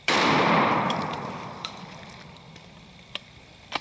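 A single close-up shotgun blast about a quarter of a second in, its echo dying away over a second or so, followed by two faint clicks near the end.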